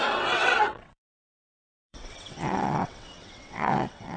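Domestic pig squealing and grunting loudly, cut off abruptly about a second in. After a second of silence, three short, quieter noisy sounds follow.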